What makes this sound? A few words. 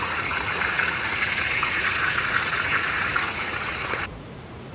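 boiling pot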